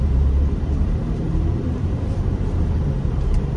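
Cabin noise inside a moving 2023 Audi Q5 with its turbocharged 2.0-litre four-cylinder: a steady low rumble of road and engine, with a faint engine hum over it in the second half.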